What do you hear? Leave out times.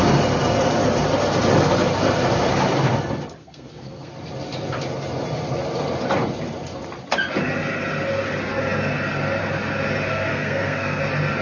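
Borewell drilling rig machinery running with a steady mechanical hum.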